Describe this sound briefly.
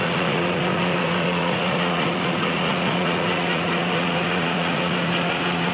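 A tractor and a tractor-drawn forage harvester running steadily at working speed while chopping grass and blowing it into a wagon. The sound is a loud, even drone with a constant low hum.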